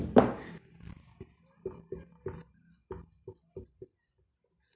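Two sharp knocks, then a string of short, soft taps, about two or three a second, with quiet between them.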